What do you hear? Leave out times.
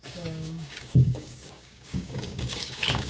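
Corrugated cardboard being handled and cut with a utility knife: irregular scraping and slicing, with sharp knocks as the board is moved and set down.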